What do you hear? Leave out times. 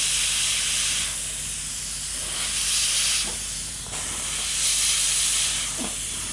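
Airbrush spraying paint through a texture template.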